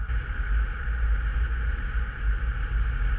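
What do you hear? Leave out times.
Airflow rushing over a paraglider's harness-mounted camera in flight: a low buffeting rumble of wind on the microphone under a steady hiss that swells and eases.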